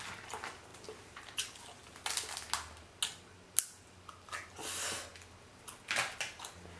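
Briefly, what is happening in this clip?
Close-miked sounds of boiled crawfish being peeled and eaten: shells crackling and snapping in irregular sharp clicks, with wet sucking and chewing between them. A faint steady low hum runs underneath.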